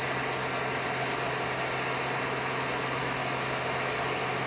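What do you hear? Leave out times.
Steady machinery drone of a running dry-batch concrete plant.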